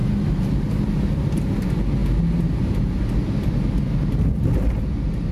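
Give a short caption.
Car cabin noise while driving on a rain-wet road: a steady, loud low rumble of engine and tyres.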